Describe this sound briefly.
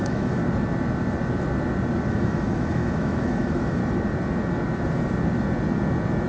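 Rolls-Royce Trent 900 turbofans of an Airbus A380 heard from inside the cabin in flight.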